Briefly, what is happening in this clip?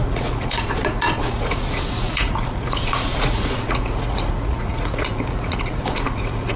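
Close-miked chewing and gnawing of tough grilled pork rib meat, wet mouth sounds with scattered sharp clicks of chopsticks against dishes, over a steady low hum.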